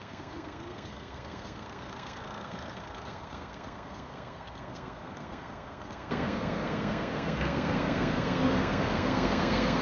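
City street ambience with distant traffic. About two-thirds of the way through it cuts suddenly to louder traffic noise with a steady low hum.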